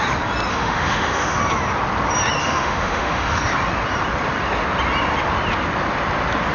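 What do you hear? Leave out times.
Waterfowl pond ambience: a steady background hiss and low rumble with scattered short bird calls, mallard quacks among them.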